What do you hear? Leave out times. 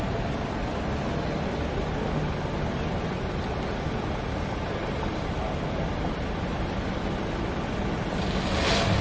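Mercedes-Benz G550's V8 running at low speed as the SUV crawls down a steep ramp, a steady low rumble.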